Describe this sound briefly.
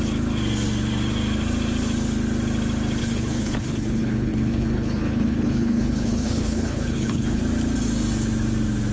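ATV engine running steadily under throttle as the quad is ridden along a dirt trail, its pitch rising and falling a little with the throttle.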